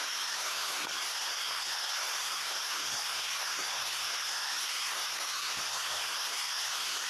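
Steady rushing hiss of the Ganges river's water, with a faint click about a second in.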